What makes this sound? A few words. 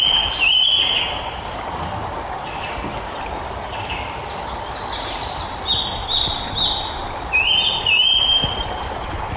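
bird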